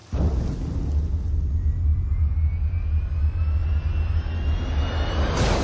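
Jet airliner's engines passing low: a deep rumble sets in just after the start, with a whine that climbs steadily in pitch, and a louder rushing noise near the end.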